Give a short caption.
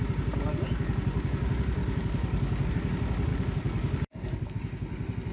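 An engine idling with a steady, rapid, even putter.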